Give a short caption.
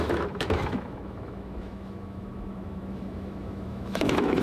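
Breakfast cereal being handled and served: a raisin bran box and its plastic inner bag crinkling, and dry flakes rattling as they are poured into a bowl, in several loud bursts with quieter handling and a refrigerator being opened in between.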